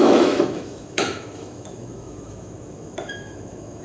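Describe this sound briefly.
Lab glassware and a plastic syringe being handled and set down on a wooden bench.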